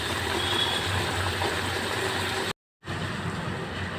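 Gongura leaves and green chillies boiling in water in an aluminium pot, heard as a faint, steady bubbling hiss. About three seconds in, the sound drops out in a brief moment of dead silence, then only faint room noise remains.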